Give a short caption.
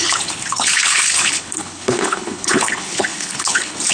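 Bathwater dripping and lightly splashing in a plastic baby bathtub as a wet washcloth is wiped over a baby's head, with scattered small splashes and trickles.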